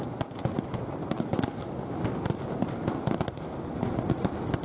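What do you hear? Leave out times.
Aerial fireworks shells bursting in quick succession.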